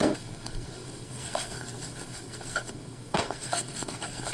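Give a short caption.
Scattered sharp taps and knocks from a plastic dough scraper cutting bread dough against a bamboo cutting board, and from dough pieces being handled and set down. The taps come irregularly, a dozen or so loud ones.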